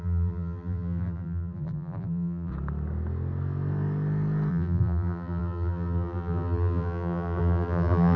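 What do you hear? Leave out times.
Small quad bike's engine revving up and down over and over as it is ridden through snow, growing steadily louder as it comes closer.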